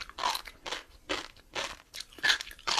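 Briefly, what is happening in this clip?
Close-miked chewing of a mouthful of flying fish roe (tobiko): rapid crisp pops and crunches as the tiny eggs burst.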